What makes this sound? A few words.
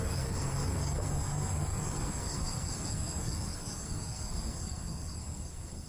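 insect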